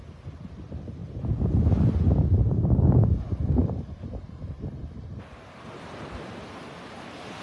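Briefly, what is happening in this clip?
Small surf breaking and washing up on a sandy shore, with wind rumbling on the microphone.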